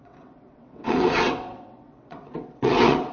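Saw file being pushed across the teeth of a crosscut hand saw to sharpen them: two rasping strokes, each with a faint ringing note, with a few light clicks between them.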